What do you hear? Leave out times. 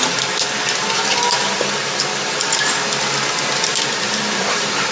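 Hard plastic parts and small screws clicking and tapping as a plastic RC toy gun-turret housing is handled and fitted to its base plate by hand, with irregular sharp clicks over a steady background hum.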